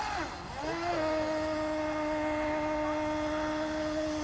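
Electric motor of a radio-controlled racing boat whining at speed. About half a second in the whine drops in pitch and fades briefly, then comes back and holds a steady, lower pitch.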